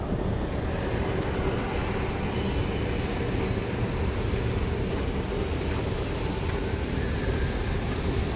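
2022 Hyundai S Series escalator running: a steady low rumble with a faint even hum from the moving steps and drive.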